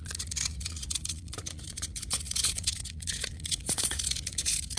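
Split ring pliers working a stiff, heavy-duty #7 steel split ring onto a hard plastic lure's eyelet: a dense run of small metallic clicks and scrapes, with a few sharper clicks near the end.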